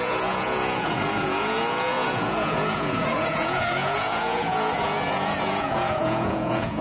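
BMW drift car's engine revving hard, its pitch swinging up and down again and again with the throttle, over the steady hiss of spinning, smoking tyres.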